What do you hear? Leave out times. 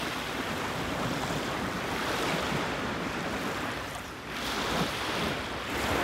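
Small waves washing onto a sandy beach, with wind buffeting the microphone.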